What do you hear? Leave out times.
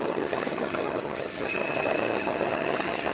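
Yamaha V-Max 1200's V4 engine pulling the bike along.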